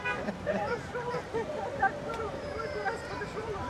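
A brief horn toot right at the start, then scattered distant voices of people chatting.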